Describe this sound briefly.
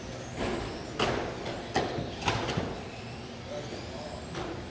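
RC touring cars racing on an indoor carpet track: their electric motors whine, rising and falling in pitch as the cars speed up and brake.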